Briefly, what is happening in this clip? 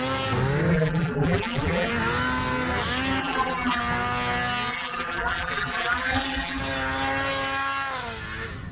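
Several vehicle engines revving hard together, their pitches rising and falling and crossing one another.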